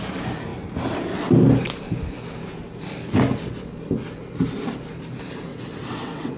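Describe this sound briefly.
Cardboard shoebox being handled and its lid lifted off: a series of knocks and scrapes.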